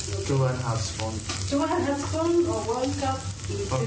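Grated coconut roasting in a hot pan, sizzling as it is stirred, with a person's voice over it through most of the stretch.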